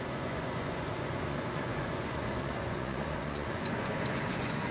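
A lorry's diesel engine running at low speed, heard from inside the cab as a steady low drone, with a few light ticks about three and a half seconds in.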